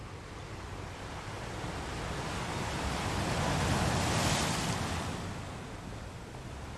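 Ocean waves washing on a beach, a steady hiss of surf. One wave swells to a rush about three and a half seconds in and then fades away.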